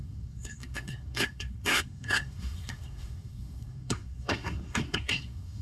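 Sharp clicks and light taps from handling a spirit level and marking pencil against a rendered wall, in two short bunches, some with a faint ring, over a low steady rumble.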